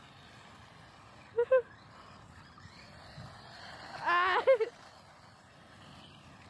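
Small electric motor of a radio-controlled short course truck whining faintly, rising and falling in pitch as the truck drives and turns on asphalt. Two short, high-pitched vocal cries are the loudest sounds, one about one and a half seconds in and a longer one about four and a half seconds in.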